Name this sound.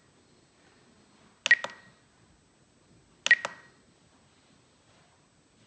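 radio transmitter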